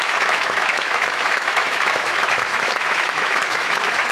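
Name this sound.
audience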